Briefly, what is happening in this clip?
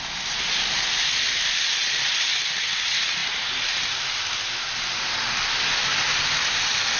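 Model electric passenger train running on its track loop: a steady rushing rattle of wheels on the rails and motor whir, which fades a little and swells again a few times as the train moves away and comes back past.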